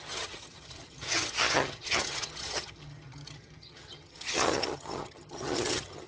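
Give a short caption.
Handling noise from a copper ground wire and a copper ground-rod clamp: two spells of rustling and scraping.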